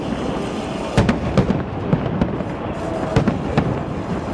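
Aerial fireworks shells bursting overhead: about six loud, sharp bangs at irregular intervals over a continuous rumble from the display.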